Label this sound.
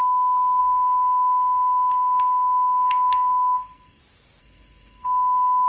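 test tone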